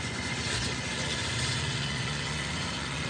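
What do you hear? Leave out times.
1972 Ford F600 dump truck's engine running at low speed as the truck creeps forward.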